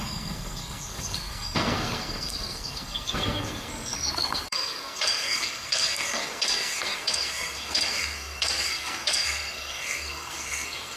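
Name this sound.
diesel locomotive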